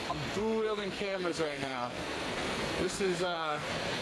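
Waterfall rushing below as a loud, steady hiss, with a man's voice talking over it in two stretches.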